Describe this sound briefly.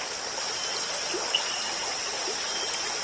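Nature ambience.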